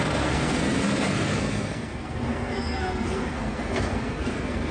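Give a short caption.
City street traffic noise.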